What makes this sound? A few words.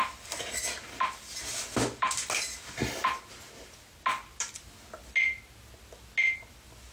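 clinks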